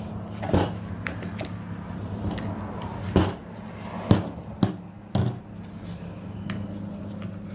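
Long metal pliers knocking and scraping inside a boiled goat skull as the nasal bones are worked loose and pulled out: several sharp clicks and knocks, the loudest about halfway through. A steady low hum runs underneath.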